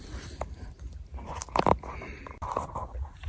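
Footsteps through forest-floor leaf litter and grass: soft crunching and rustling, with one louder crunch about one and a half seconds in.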